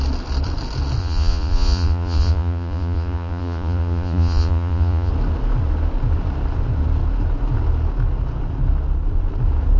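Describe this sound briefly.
Steady low rumble of a car driving on a rain-soaked road, heard from inside the cabin.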